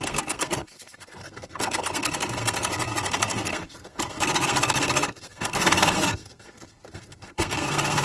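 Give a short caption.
Techsew 2750 Pro industrial cylinder-arm sewing machine stitching along a bag strap.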